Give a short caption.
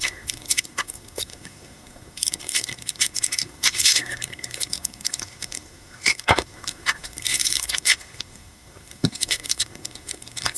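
Rolled paper tubes rustling and clicking as fingers and a thin wooden stick work their ends into the weave of a paper basket: faint, irregular ticks, scratches and brief rustles.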